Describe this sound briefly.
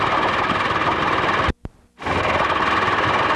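Steady mechanical whir of a home-movie sound film camera's motor, with a faint steady tone.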